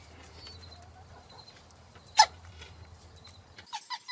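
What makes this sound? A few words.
dog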